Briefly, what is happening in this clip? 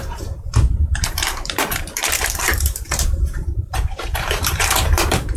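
Foil trading-card pack wrappers crinkling and crackling in irregular bursts as a stack of Panini Illusions football packs is handled.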